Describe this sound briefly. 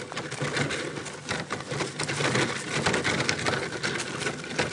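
HPI Crawler King RC rock crawler's 35-turn brushed electric motor and geartrain whining as it tows a small cart, with the tyres crunching over gravel.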